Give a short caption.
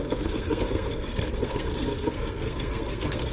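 Langfeite L8S electric scooter ridden over rough off-road ground: a steady low rumble with constant small rattles and knocks.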